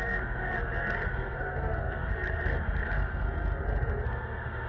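Vintage tractor's engine running steadily under way on the road, heard loud from the driver's seat, with sharp ticks about twice a second over the engine note.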